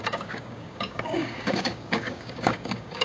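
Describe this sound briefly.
Folding metal leg frame of a 1998 Honda CR-V's spare-tire-lid camping table being unfolded by hand: a string of irregular clicks and rattles of metal tubing against the plastic lid.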